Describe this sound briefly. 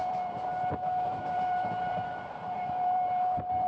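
Indian Railways passenger train running at speed, its wheels clicking over the rail joints.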